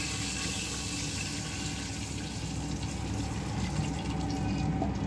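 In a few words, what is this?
pouring milk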